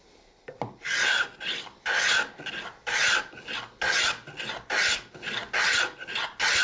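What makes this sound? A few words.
hand plane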